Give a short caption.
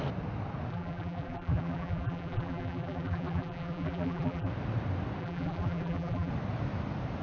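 Steady outdoor rumble of big ocean surf and wind, with a low hum underneath.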